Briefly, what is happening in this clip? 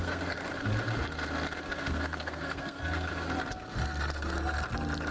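Electric mixer grinder (mixie) running with its steel jar, grinding soaked, peeled almonds.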